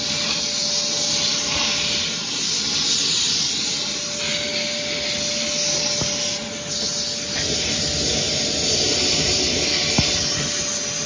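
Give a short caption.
Shop vac running steadily, sucking up the water that drains out of a front-loading washer's open drain pump filter housing.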